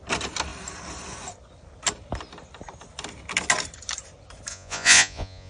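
Denon UDR-F10 cassette deck ejecting: its door mechanism runs for about a second as the cassette holder tilts open, then a string of plastic clicks and knocks as the tape is pulled out of the holder, the sharpest about four and a half seconds in.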